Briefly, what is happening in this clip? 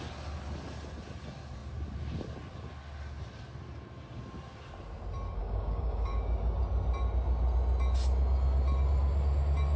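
Metra commuter trains' diesel-electric locomotives running at a station: a deep, steady engine drone.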